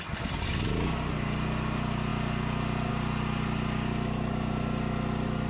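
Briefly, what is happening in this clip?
Propane-fed portable generator being started.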